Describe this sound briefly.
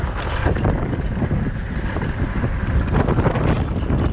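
Mountain bike descending a dry, rocky dirt trail at speed: heavy wind buffeting on the microphone over the rumble of tyres on dirt and loose rock. Frequent short knocks and rattles come from the bike as it goes over bumps.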